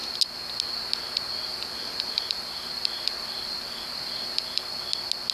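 Broan P4200 ceiling fan with a cast-iron spinner motor, running at about medium speed on its variable low setting: a faint motor hum under a steady high-pitched whine. Irregular sharp ticks, the loudest sounds, come several times a second.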